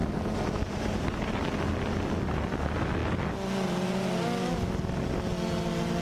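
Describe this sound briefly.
Quadcopter drone's electric motors and propellers whirring, heard close up from the drone's own camera, with wind noise on the microphone.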